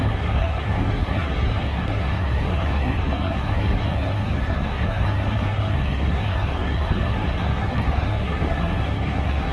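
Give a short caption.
Helicopter in flight, heard from on board.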